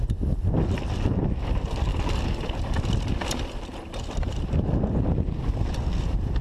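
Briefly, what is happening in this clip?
Downhill mountain bike riding fast over a dirt and gravel trail, heard from a chest-harness camera: heavy wind rush on the microphone with tyre noise on loose dirt and the rattle and clatter of the bike over rocks.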